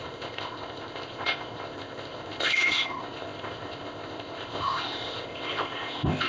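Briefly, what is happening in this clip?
Scattered clinks and knocks of kitchen dishes and utensils, with some water sounds, over a faint steady hiss and hum.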